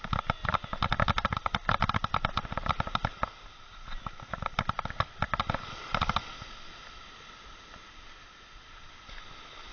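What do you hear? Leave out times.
Spinning reel cranked to play in a hooked tailor on a light bream rod, with surf washing on the shore.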